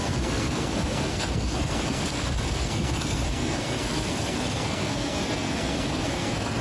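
Fast-flowing stream rushing and churning as white water through a rocky pool, with swimmers splashing in the current. A low rumble of wind buffets the microphone.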